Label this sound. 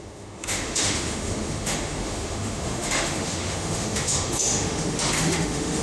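coin slot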